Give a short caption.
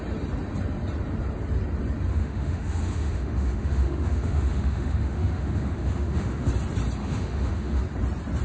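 Freight train of boxcars and covered hoppers rolling past steadily: a continuous low rumble of steel wheels on the rails.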